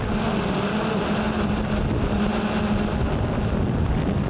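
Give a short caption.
Yuneec Typhoon H hexacopter's rotors and motors running in steady flight: a constant hum with a rushing, wind-like whir over it.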